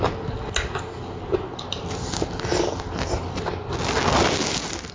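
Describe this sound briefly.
A person biting and chewing slices of unripe sour mango dipped in chili sauce, close to the microphone: many short wet clicks of mouth and fruit.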